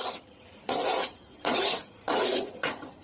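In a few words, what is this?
spoon stirring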